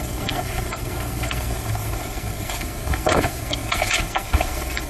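Clicks and light knocks from handling an Eberspächer diesel air heater as it is turned over and worked on, with a cluster of louder clacks about three seconds in and another just before the end.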